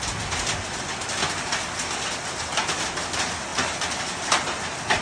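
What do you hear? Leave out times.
Hail falling with rain: a dense, steady patter of countless small stones striking.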